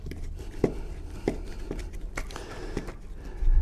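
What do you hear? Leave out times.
Small clicks and scrapes of a screwdriver turning a terminal screw on the back of a plastic twin socket outlet, tightening the conductors into the terminal, with handling noise of plastic and wire.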